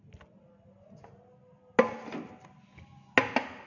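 Three sharp knocks of the filming phone being handled and set down on a kitchen surface: one about two seconds in, then two close together near the end.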